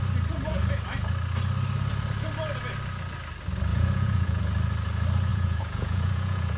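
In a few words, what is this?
off-road vehicle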